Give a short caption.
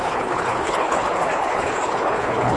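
Sugar water pouring from a glass jar into a plastic hummingbird feeder bottle, a steady trickle.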